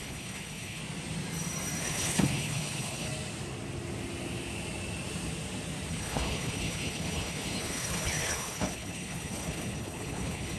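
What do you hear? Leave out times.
Holzma HPP 350 beam saw cutting plywood: steady machine noise from the saw and its extraction.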